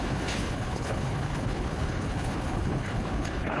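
Metal tongs clicking a few times against the chargrill and tray as chicken pieces are lifted off, over a steady hiss from the lit chargrill.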